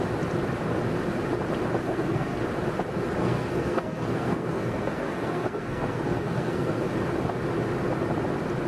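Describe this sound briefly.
Steady road and wind noise of a car driving along a highway, with a low hum running under it.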